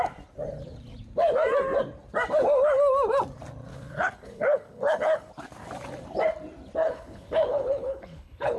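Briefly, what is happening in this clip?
A dog barking over and over in short calls, some of them drawn out into longer, wavering yelps.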